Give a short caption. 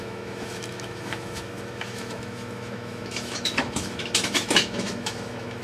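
Microwave oven running with a steady hum.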